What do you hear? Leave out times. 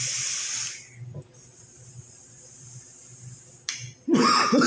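Breathy hiss of a large vape hit from a box-mod vape with a tank atomizer, drawn and blown out.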